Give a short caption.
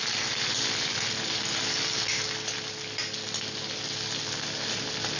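Curry leaves, onions and chillies sizzling in hot oil in a kadai, a tempering (tadka), stirred with a steel ladle.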